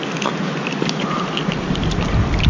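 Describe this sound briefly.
Shallow creek water running over stones.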